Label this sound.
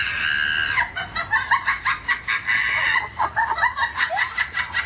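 chicken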